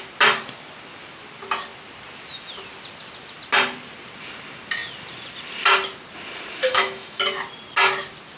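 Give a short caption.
Metal spoon clinking against a ceramic bowl while stirring ceviche.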